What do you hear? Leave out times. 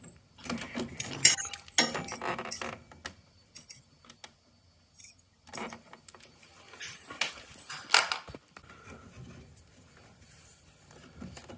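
Hand tools tightening the fixings of a combi boiler's new gas valve: metallic clicks and scraping.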